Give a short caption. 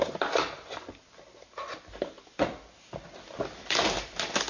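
Trading-card pack wrappers crinkling and tearing as packs are pulled from the box and ripped open by hand, in irregular bursts.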